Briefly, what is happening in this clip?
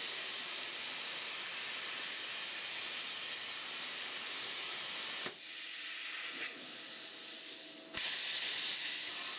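CNC plasma cutter piercing and cutting 10 mm (3/8 in) steel plate, with the holes cut first. After a steady machine hum.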